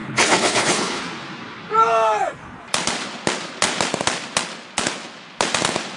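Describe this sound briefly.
Rifle fire from several shooters.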